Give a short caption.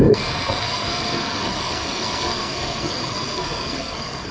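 Underwater water noise recorded through a dive camera, with a scuba diver's exhaust bubbles.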